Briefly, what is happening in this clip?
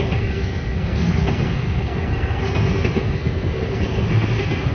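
Double-stack intermodal train's well cars rolling past: a continuous rumble of steel wheels on rail, with scattered clicks and clanks and a steady whine underneath.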